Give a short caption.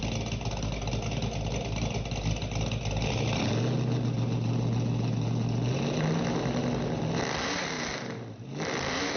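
1970 Ford Mustang Mach 1's V8 exhaust through SLP Loudmouth mufflers: idling.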